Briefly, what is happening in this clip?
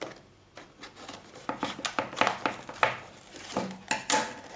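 Scissors snipping and scraping at the sealed end of a small cardboard box, with the box rubbing and rustling as it is handled.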